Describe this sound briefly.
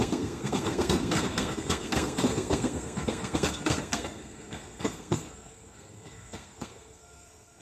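A Kintetsu express train (1233 and 8400 series electric multiple units) passing close over a level crossing.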